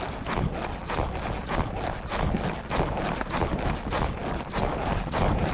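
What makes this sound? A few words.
horse hooves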